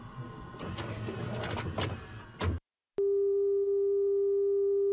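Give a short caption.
Shuffling, footsteps and handling noises.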